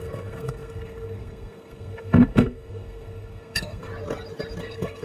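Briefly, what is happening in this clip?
Tea being made with a Breville electric kettle.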